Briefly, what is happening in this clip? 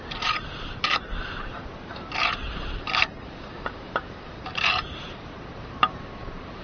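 Bricklaying hand tools, a steel trowel and jointer, scraping and tapping against brick and fresh mortar.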